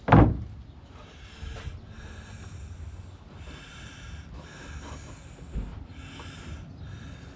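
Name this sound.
pencil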